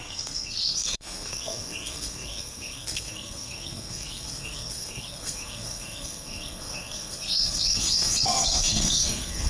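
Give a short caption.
Birds calling over a steady high insect drone.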